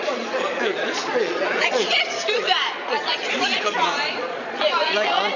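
Several people talking over one another in a large room, a lively babble of chatter with higher excited voices.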